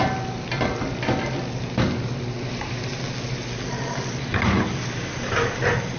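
Spaghetti tossed into a hot frying pan with bacon, cherry tomatoes and parsley, sizzling steadily, with a few short knocks of pan and utensils.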